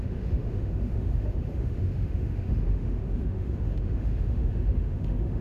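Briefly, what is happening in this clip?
Steady road and wind noise inside a moving car, a low rumbling hiss with no breaks.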